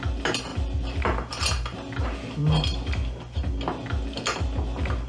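Small metal pedal-mount parts (washers and a bushing) clicking and clinking against each other and the pedal bracket of an electric unicycle as they are fitted by hand: about half a dozen separate sharp clicks, over a low steady hum.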